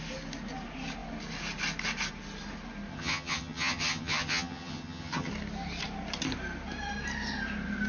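Unwaxed wooden sliding barrel of a homemade slingshot pistol rubbing and clicking as it is worked back and forth, wood scraping on wood. A little past the middle come two sharp wooden knocks.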